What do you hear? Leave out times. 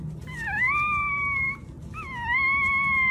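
A dog howling.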